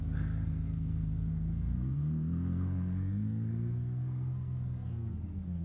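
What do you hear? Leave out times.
Chevrolet Corvette C8 Z06's 5.5-litre flat-plane-crank V8 idling steadily.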